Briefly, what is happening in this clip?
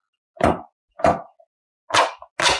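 Hands squeezing and rubbing a slime-filled latex balloon: about eight short, irregularly spaced rubbing noises.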